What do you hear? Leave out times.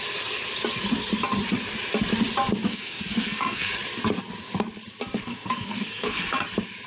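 Carrot and potato chunks sizzling in hot oil in an Instant Pot's stainless steel inner pot on the sauté setting, stirred with a wooden spoon that knocks and scrapes against the pot.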